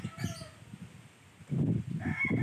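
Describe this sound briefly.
Strong typhoon wind gusting against the microphone in loud, low buffeting bursts.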